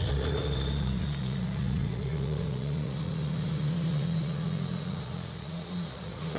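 BMW M3 G80's twin-turbo straight-six with an Akrapovic exhaust, running steadily at low revs as the car rolls through at low speed.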